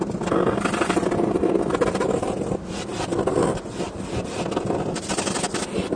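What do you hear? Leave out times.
Pen nib scratching across paper in quick, dense strokes of line drawing.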